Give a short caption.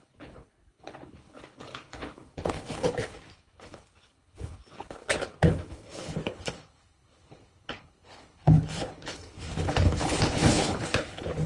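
Items being unpacked from a woven plastic tote bag: small clicks and handling noises, two sharp knocks as things are set down or bumped, and a spell of bag crinkling and rustling.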